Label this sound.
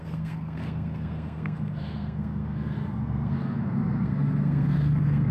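vehicle engine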